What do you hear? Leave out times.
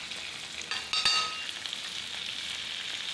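Cashews and raisins frying in ghee in a metal kadai: a steady sizzle with many small clicks and scrapes of a spatula stirring against the pan.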